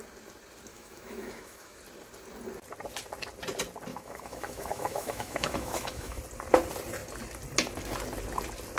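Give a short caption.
Soy-sauce braising liquid of Korean braised beef short ribs bubbling at a boil in a large pot.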